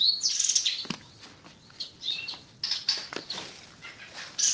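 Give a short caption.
Caged kapas tembak songbird singing.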